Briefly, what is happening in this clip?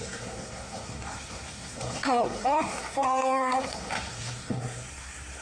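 A child's short vocal sounds, a few times, with the crinkle of a foil-lined paper packet being torn open and small plastic pieces clicking on a hard countertop.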